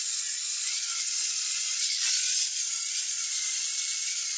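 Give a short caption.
Angle grinder with an abrasive cut-off disc cutting through a steel flat bar, a loud steady high whine whose pitch wavers slightly as the disc bites.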